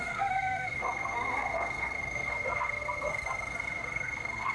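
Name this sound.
coyote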